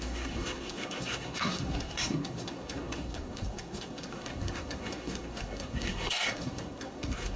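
A kitchen knife cutting through orange peel on a plastic cutting board, with many small clicks of the blade and board. There is a sharp cut about one and a half seconds in and a louder scraping slice near the end.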